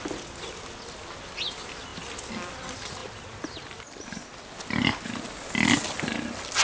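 Pigs grunting: three short, low grunts about a second apart in the second half.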